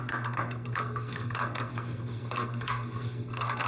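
Fingernails tapping and clicking on a small dark container, many quick irregular taps, over a steady low hum.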